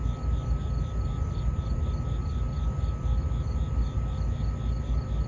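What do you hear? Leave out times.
Outdoor background of insects chirping in a steady, even pulse over a low rumble and a faint steady hum.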